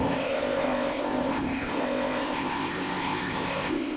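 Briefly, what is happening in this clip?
Race-prepared classic Fiat 500 Maxi's air-cooled two-cylinder engine, heard from inside the cabin, revving hard and falling away again and again as the car accelerates and brakes through the slalom. The engine note is loud and never stops.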